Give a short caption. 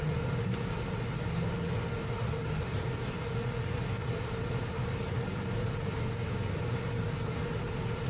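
Cricket chirping in a steady, regular train of short high chirps, over a low steady hum.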